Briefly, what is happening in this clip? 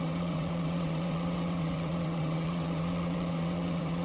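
Diesel engine of a Case crawler dozer running at a constant speed, a steady, unchanging drone.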